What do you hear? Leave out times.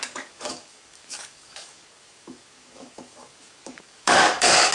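A chisel being worked into a mortise in a pine beam, in three short bursts of strokes.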